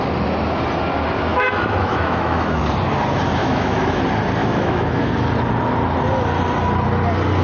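Busy road traffic with engines running and vehicle horns sounding, including a short horn toot about one and a half seconds in.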